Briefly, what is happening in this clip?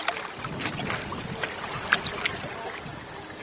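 Black Sea water splashing and lapping in the shallows at the shore.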